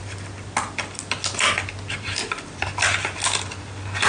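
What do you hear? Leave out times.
Cardboard box and paper inserts being handled and slid about: scattered rustles, scrapes and small clicks.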